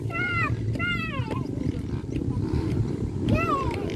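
Dirt bike engines revving on the track: three quick rises and falls in pitch over a steady low rumble.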